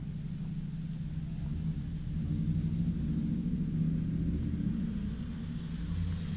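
Low engine rumble of city traffic on a rain-wet street, swelling about two and a half to three and a half seconds in, with a hiss that rises near the end.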